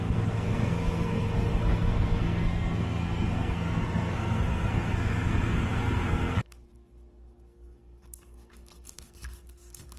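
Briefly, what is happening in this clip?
A boat's motor running at speed.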